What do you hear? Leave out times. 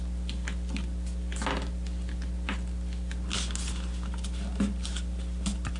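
Sheet of paper being folded and creased by hand: scattered short crinkles, taps and rubs as fingers press and smooth the layers flat. Under them is a faint steady low hum.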